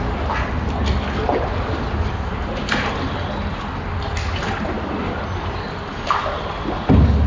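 Scattered water drips and small splashes inside a concrete tunnel, over a steady low rumble that gets suddenly louder near the end.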